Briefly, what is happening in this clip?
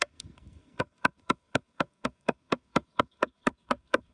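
Large chef's knife chopping on a thick wooden cutting board, cutting lemon and herbs.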